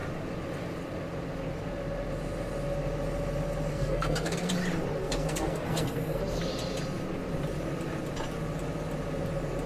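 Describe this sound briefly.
Case Maxxum 150 tractor's engine running steadily during ploughing, heard from inside the closed cab, with a steady whine over a low hum.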